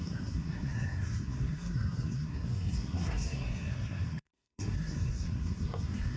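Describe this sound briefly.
Birds chirping and calling over a steady low rumble of outdoor ambience.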